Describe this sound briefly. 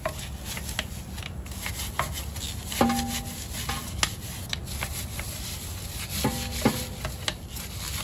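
A wheel brush scrubbing a wet alloy car wheel: irregular brushing and scraping strokes with light knocks against the rim, and a few brief squeaks.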